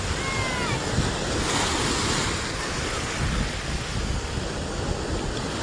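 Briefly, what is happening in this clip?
Heavy surf on a rough sea.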